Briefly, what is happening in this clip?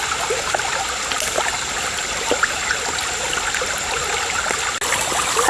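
A shallow stream running steadily, with scattered sharp clicks.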